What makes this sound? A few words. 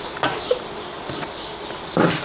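button press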